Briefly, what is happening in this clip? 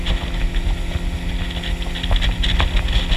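A boat motor running steadily under a hiss of water and wind.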